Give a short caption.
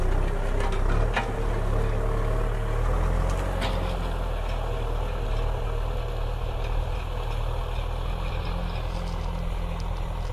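Kubota M6040SU tractor's diesel engine running steadily under load while it pulls a disc plough through dry soil, with a steady whine over the low engine note. It grows slightly fainter as the tractor moves away.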